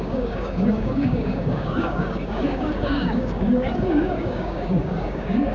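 Several people talking at once: indistinct, overlapping chatter with no words clearly made out.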